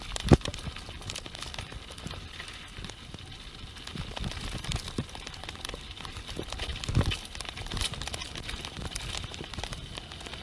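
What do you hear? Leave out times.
Mountain bike descending a rough dirt trail, heard through a handlebar-mounted camera: steady crunching and rattling of tyres over dirt and leaves, with sharp knocks as the bike hits bumps.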